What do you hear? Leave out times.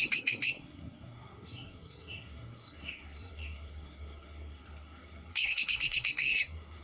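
Female greater green leafbird (cucak ijo) calling: two loud bursts of rapid repeated notes.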